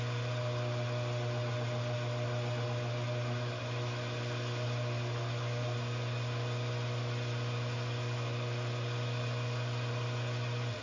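Metal lathe running while turning a steel workpiece: a loud, steady motor hum with a mechanical whine above it. About a second before the end the hum stops suddenly, leaving a quieter rumble.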